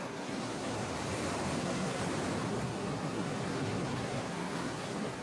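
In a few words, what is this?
ocean waves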